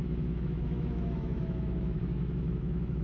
Sound effects > Other mechanisms, engines, machines
clip prätkä (17)
Ducati, Motorcycle, Supersport